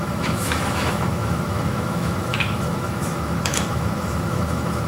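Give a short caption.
Handling clatter: a few sharp clicks and knocks of hard plastic as a plastic light-bulb socket and an LED bulb are picked up and fitted together.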